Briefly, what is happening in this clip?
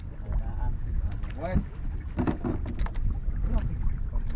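Steady low rumble of wind and sea on a small outrigger fishing boat at sea, with voices calling out now and then and scattered knocks.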